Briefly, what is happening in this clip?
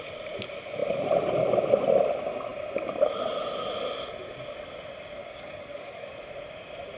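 Scuba diver breathing through a regulator underwater.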